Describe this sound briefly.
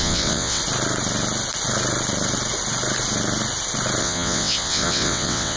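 Bengal cat purring faintly and steadily.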